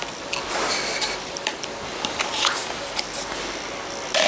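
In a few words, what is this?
power drill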